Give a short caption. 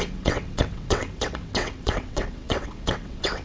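Cat licking liquid medicine from an oral syringe.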